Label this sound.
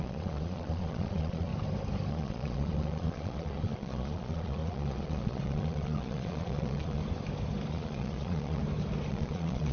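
boat engine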